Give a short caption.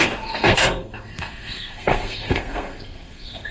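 Scattered metal clicks and knocks as a bolt is worked into the bunk's steel frame on the roof rail.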